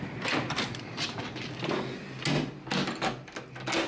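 A hotel room door is unlocked and opened by its lever handle: a quick series of clicks and clunks from the handle and latch, loudest twice close together about two and a half to three seconds in.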